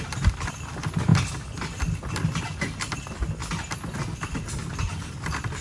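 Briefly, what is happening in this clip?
Horse's hooves clip-clopping at a walk on a dirt road while the horse-drawn cart rolls along with a steady low rumble.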